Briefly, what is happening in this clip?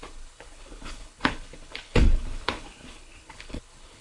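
Motorcycle rear tire and alloy wheel being worked by hand and by standing on the sidewall to walk the tire off its bead: a run of dull thuds and knocks.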